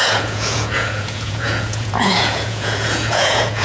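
A woman breathing hard from exertion during bicycle crunches: three short, audible breaths, one at the start and two more about two and three seconds in, over a faint steady low hum.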